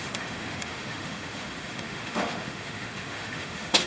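Steady rain falling, with a short knock about two and a half seconds in and a sharp click near the end.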